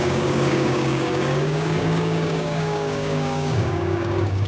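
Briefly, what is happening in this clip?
Drag racing cars' engines at the starting line.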